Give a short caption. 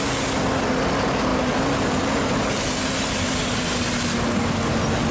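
A large bus's engine droning steadily as it climbs behind and alongside trucks, under a constant rush of road and wind noise from the passing traffic.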